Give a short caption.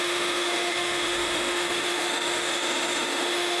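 Power-tool work on hardwood in three stretches.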